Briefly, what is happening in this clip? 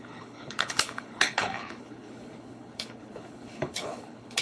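Hard black plastic compost tumbler panels being handled and knocked together.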